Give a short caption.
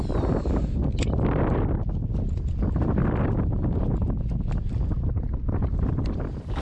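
Wind buffeting the microphone on open water, a loud low rumble with a few sharp clicks.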